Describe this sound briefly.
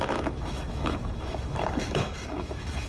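Phillips screwdriver undoing the screws in the pull-handle recess of a Cadillac STS inner door panel.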